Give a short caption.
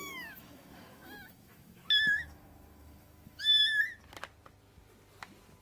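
Kittens meowing.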